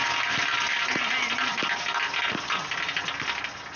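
A basketball bouncing on a concrete court, five dull thuds spaced a little under a second apart, under a loud rushing noise that starts suddenly.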